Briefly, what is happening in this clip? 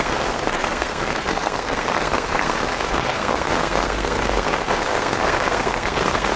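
Steady rain falling.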